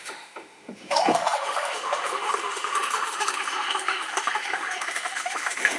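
Water running steadily for about five seconds, filling a drinking glass, after a few knocks of the glass being handled at the start.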